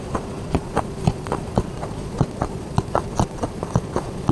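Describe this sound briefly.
Football being juggled.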